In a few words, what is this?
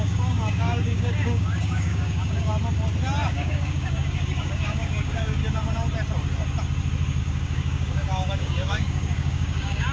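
engine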